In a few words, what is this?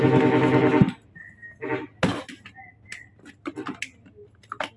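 rice cooker casing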